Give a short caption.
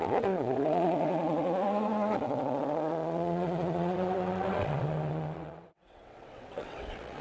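Rally cars driven hard on gravel stages, their engines revving up and down as they change gear.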